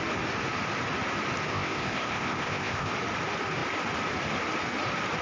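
Steady rushing noise of heavy rain and floodwater flowing through a street, with a faint steady tone above it.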